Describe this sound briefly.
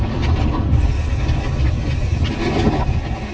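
Pivot Switchblade full-suspension mountain bike riding fast down a rough dirt trail, heard from a camera on the rider: a continuous rumble of tyres over dirt and stones with constant rattling of the bike.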